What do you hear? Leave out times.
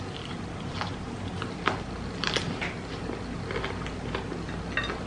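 Close-miked chewing of fried chicken chunks.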